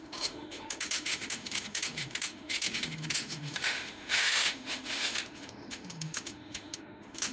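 Scissors snipping and clicking on a strip of steel wire mesh, with the mesh sheet rattling as it is handled and one brief rasp about four and a half seconds in.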